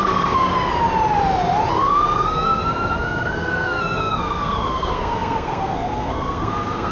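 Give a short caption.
Emergency vehicle siren wailing.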